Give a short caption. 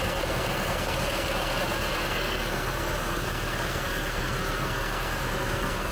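An engine running steadily at idle, a low, even hum.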